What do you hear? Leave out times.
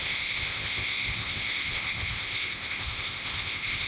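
Motorcycle riding at speed, its engine under heavy wind and road noise on the on-board camera.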